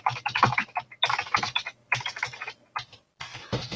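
Computer keyboard being typed on: faint, quick runs of key clicks with short pauses between them.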